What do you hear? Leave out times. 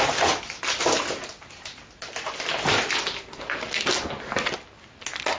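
Paper rustling and crinkling in irregular bursts as the sheets of an assembly instruction booklet are handled and turned.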